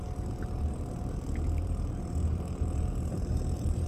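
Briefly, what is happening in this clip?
Boat engine running steadily at low speed, a low hum with a faint whine above it.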